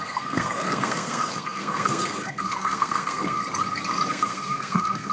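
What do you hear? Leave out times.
A cat urinating into toilet bowl water.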